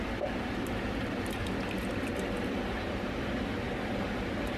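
Thick sauce with diced onion poured from a metal bowl onto raw chicken in a stainless steel Instant Pot inner pot, a steady pour with a light knock about half a second in.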